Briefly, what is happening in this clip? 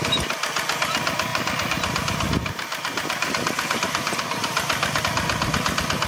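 An old tractor's engine running steadily while plowing, a continuous fast pulsing with no change in speed.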